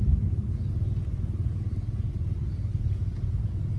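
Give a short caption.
Steady low rumble.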